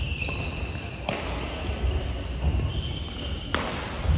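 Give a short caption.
Badminton play.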